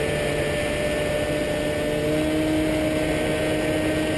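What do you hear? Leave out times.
Paramotor engine and propeller droning steadily overhead.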